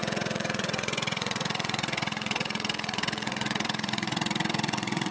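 Homemade tractor's engine running at a steady speed, its firing pulses rapid and even with no change in pitch.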